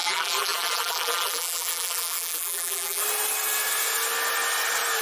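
Electric compound miter saw starting suddenly and cutting through a wooden board: a loud, steady motor whine with sawing noise that drops away just before the end as the saw is released.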